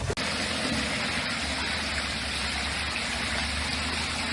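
Suzuki 4x4's engine running steadily at low revs while the vehicle crawls over creek stones, with a steady rush of stream water.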